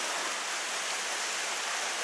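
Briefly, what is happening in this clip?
Steady loud rush of water churned by a moving boat, with wind buffeting the microphone.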